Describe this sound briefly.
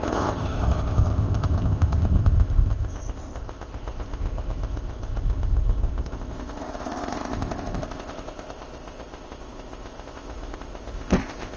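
Motorcycle engine running on the move, with a low steady rumble of engine and road noise.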